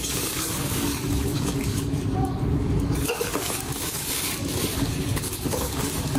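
Plastic packaging and bubble wrap crinkling and crackling as they are pulled off and handled, over a steady low rumble.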